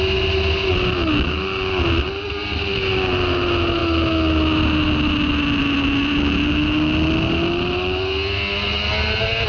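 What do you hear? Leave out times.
Sport motorcycle engine running hard at high revs, heard from on the bike over heavy wind rush. Its pitch sags and climbs slowly through the corners.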